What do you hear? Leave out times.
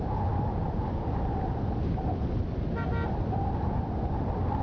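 Steady, loud road traffic noise from passing vehicles.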